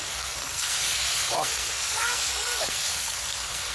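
Fish deep-frying in a wok of hot oil, a steady sizzle of bubbling oil.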